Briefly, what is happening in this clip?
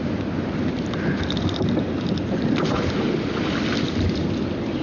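Water sloshing against a small boat's hull.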